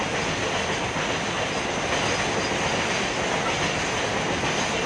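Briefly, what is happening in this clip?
Double-stack container wagons of a freight train rolling past close by: a loud, steady rush of steel wheels on rails.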